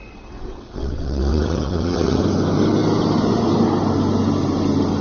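A steady, low engine rumble comes in suddenly about a second in and holds.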